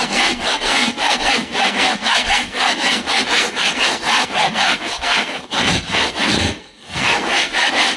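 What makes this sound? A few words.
scrubbing brush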